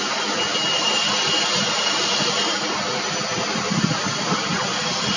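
Steady background hiss with an irregular low rumble underneath and a faint high whine during the first half.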